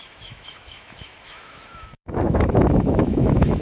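A bird chirps faintly about five times in quick succession. Then, after a sudden cut a little past halfway, there is loud, irregular rustling and crackling noise, the loudest thing here.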